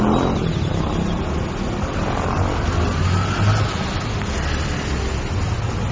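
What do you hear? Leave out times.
Road traffic: a motor vehicle engine running with a steady low hum.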